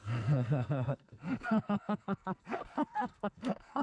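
People laughing: a low chuckle in the first second, then a run of short, bouncing laughs.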